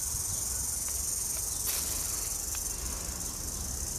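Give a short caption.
Cicadas singing: a steady, high-pitched drone that does not let up, over a low rumble.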